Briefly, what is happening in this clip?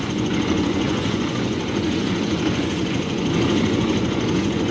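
Portable drum concrete mixer running steadily.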